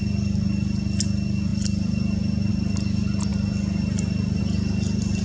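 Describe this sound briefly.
A steady low hum runs without change, with a faint steady high whine over it and scattered light clicks.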